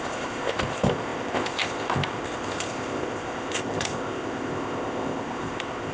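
Baseball caps being handled by hand on a tabletop: several short sharp taps and clicks as a cap and its brim are set down and turned, over a steady background hiss.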